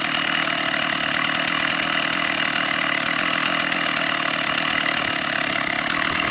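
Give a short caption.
Stihl 064 two-stroke chainsaw idling steadily.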